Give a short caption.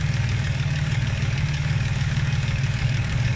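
Holden Torana's six-cylinder engine idling steadily as it warms up.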